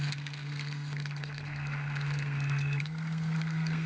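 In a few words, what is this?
RC airboat motor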